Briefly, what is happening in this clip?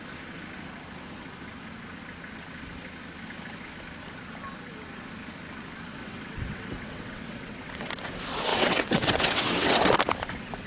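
A Toyota van drives past close by.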